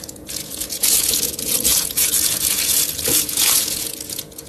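Plastic bubble wrap bag crinkling and rustling as it is handled and pulled open, in irregular short crackles.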